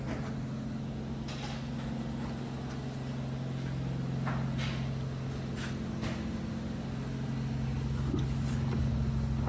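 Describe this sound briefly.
Steady low machine hum of shop equipment, with a few sharp knocks.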